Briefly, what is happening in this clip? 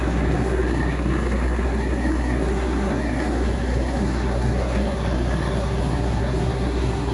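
Vermeer BC1000XL wood chipper's diesel engine idling steadily, with a deep, even rumble.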